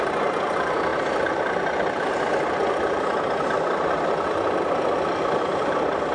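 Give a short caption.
Recorded diesel engine sound from a model locomotive's sound unit, running steadily at a low, idling-like pace for the whole stretch.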